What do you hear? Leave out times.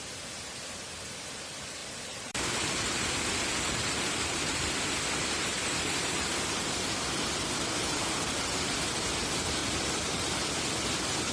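Waterfall.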